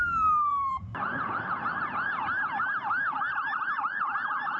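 Police car siren: a wail sliding down in pitch, then about a second in it switches to a fast yelp, rising and falling about four times a second.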